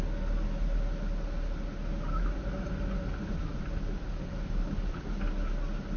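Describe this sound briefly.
A 4x4 driving slowly over a bumpy dirt forest track: a steady low engine and tyre rumble with a constant hum, and a few short knocks and rattles as it goes over bumps.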